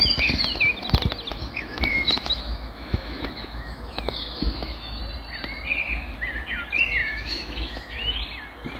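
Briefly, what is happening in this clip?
Several songbirds singing at once, a steady run of overlapping chirps and warbling phrases.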